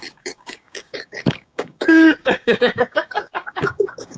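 Men laughing hard without words: quick, breathy pulses of laughter, with a louder voiced laugh about two seconds in.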